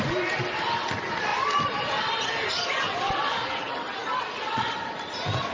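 A basketball dribbled on a hardwood court, bouncing about twice a second, over the steady murmur and chatter of an arena crowd.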